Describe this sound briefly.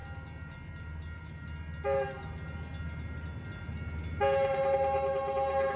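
Metrolink train's multi-chime horn sounding the grade-crossing signal.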